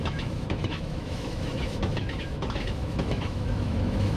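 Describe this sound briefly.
Rice frying and sizzling in a wok over a gas burner's steady rush, with a metal ladle scraping and clacking against the wok many times as the rice is stirred and tossed.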